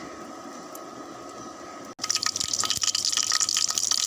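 Fennel seeds and whole spices sizzling in hot oil in a kadai. A steady, quieter sizzle jumps suddenly louder a little past halfway into a dense crackling sizzle with many small pops, which stops abruptly.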